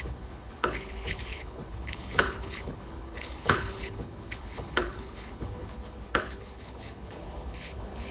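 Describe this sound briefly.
Paintbrush scrubbing and dabbing oil paint onto a linen canvas: faint scratchy rubbing strokes.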